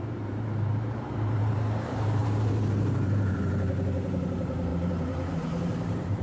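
Koenigsegg Agera R's twin-turbo V8 driving past at low speed in traffic, its engine note growing louder about two seconds in and easing slightly near the end.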